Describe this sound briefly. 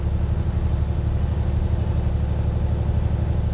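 Semi truck's diesel engine pulling steadily under load in ninth gear up a long mountain grade, heard from inside the cab along with road noise.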